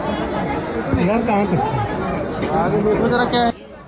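Crowd chatter: many voices talking over one another. It cuts off abruptly near the end, leaving a much quieter background.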